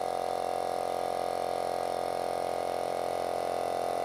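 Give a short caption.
Small direct-drive piston air compressor with a freshly rewound 2.5 HP single-phase motor, running steadily at an even pitch after being switched on.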